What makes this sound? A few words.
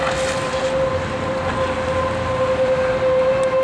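warning siren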